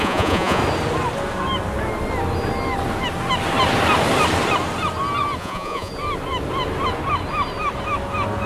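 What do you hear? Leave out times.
A South American sea lion colony calling: a dense chorus of many short calls that rise and fall in pitch, over waves breaking on a pebble beach.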